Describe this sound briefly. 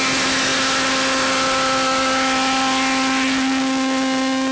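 Model boat's pulsejet engine running flat out with a very loud, steady, single-pitched drone.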